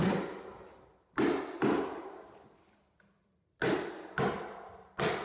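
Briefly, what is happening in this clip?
Claw hammer driving carpet tack strip nails into a wooden subfloor: about eleven sharp blows in three bursts, each ringing out briefly in the bare room.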